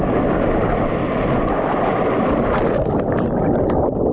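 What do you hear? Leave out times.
Whitewater rapids rushing loudly around a kayak.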